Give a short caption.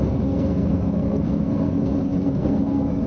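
Diesel coach at highway speed heard from inside the cabin: a steady engine drone over tyre and road rumble.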